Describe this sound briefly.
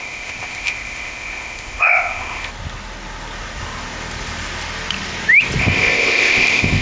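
Small Maltese dogs barking and whining in a run of about a dozen short, irregular calls, the first one drawn out.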